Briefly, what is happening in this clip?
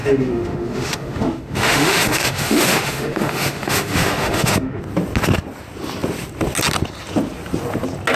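Rustling, scraping and crackling of clothing rubbing against a hidden recorder's microphone.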